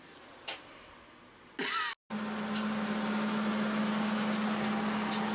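Air compressor running with a steady loud hum and a low drone, cutting in suddenly about two seconds in, after a short quiet stretch with a brief vocal sound.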